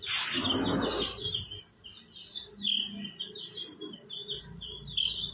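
Young chicks peeping: many short, high chirps in quick succession, beginning about a second in. At the start, a couple of knocks and rustling as a chick is handled.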